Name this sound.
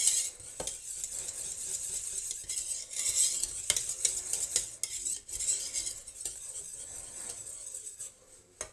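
whisk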